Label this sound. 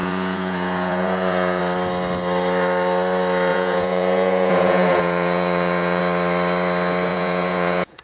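winch engine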